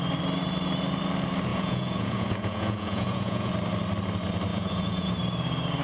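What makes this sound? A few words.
quadcopter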